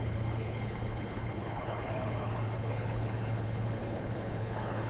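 Electric train standing at the station with its onboard equipment running: a steady low hum with several faint, steady high-pitched whines.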